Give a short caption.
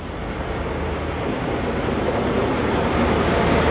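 High Speed Train with Class 43 diesel power cars passing at speed: engine and wheel-on-rail noise swell, peak and carry on as the coaches run by, with wheels clicking over rail joints.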